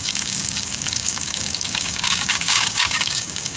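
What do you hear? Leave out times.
Boga fish fillet frying in oil in a stainless steel mess-kit pan: a steady sizzle and crackle.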